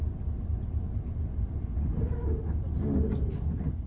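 Coach diesel engine idling with a steady low rumble, heard from inside the bus cabin.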